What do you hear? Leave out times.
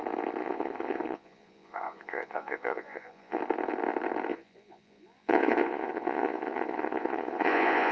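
A Yaesu FT-1802 transceiver's speaker plays received audio, static hiss and radio voices, in bursts that cut in and out abruptly.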